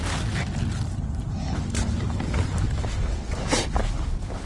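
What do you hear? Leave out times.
Scattered light footsteps, small clicks and rustling from a person walking a small dog on grass and pavement.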